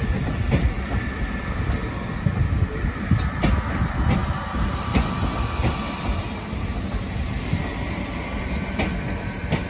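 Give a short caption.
Southern Class 377 Electrostar electric multiple unit rolling slowly through station pointwork.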